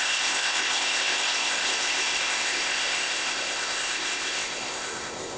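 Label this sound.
steam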